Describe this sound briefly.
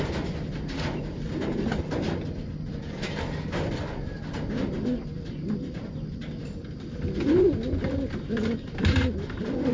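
Racing pigeons cooing in a loft, with many short low coos overlapping. Wing flaps and sharp knocks come through as birds are caught and handled.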